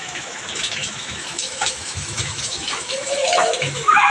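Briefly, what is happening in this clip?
Heavy rain pouring onto concrete paving and puddles, a steady hiss dotted with small splashes.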